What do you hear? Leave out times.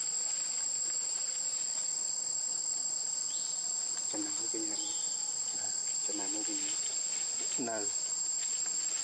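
Steady, shrill chorus of insects.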